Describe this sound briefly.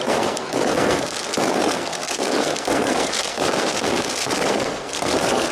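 Aerial fireworks display.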